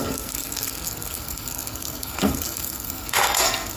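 Almond briouates frying in hot oil with a soft, steady sizzle. A few sharp metal clinks of the perforated skimmer against the pans, the loudest pair about three and a half seconds in.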